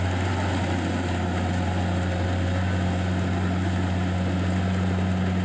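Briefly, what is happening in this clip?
Kubota DC70 Plus rice combine harvester, its Kubota V2403 four-cylinder diesel running steadily under load with a deep, even hum as it cuts and threshes lodged rice.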